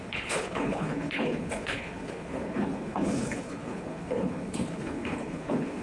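Pool balls being played: the cue striking the cue ball, then balls clicking together and knocking against the cushions in a series of sharp knocks over several seconds, the loudest about two and a half seconds in.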